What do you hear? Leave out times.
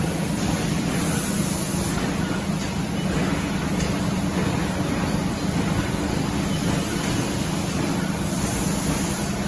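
Steady drone of running thermoforming machinery: a low hum under an even hiss.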